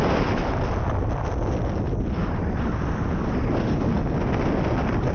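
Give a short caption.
Loud, steady wind buffeting an action camera's microphone during a fast downhill ride, mixed with a snowboard scraping over groomed snow, swelling and easing as the board turns.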